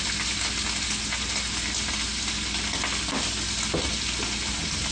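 Ground taco meat frying in a skillet, an even sizzling hiss, with a few sharp clicks about three to four seconds in.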